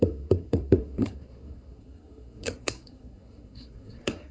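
Small glue stick rubbed across the back of a paper label in about five quick strokes, followed by two sharp clicks close together and one more click near the end.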